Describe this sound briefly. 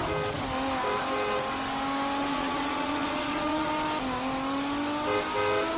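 Race car engine accelerating hard through repeated gear shifts: each climb in pitch breaks off and starts again lower, over a steady hiss.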